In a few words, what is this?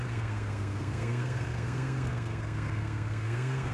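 snowmobile engine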